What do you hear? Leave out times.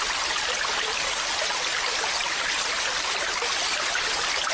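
A small stream flowing steadily: an even rush of running water with fine trickling flickers through it.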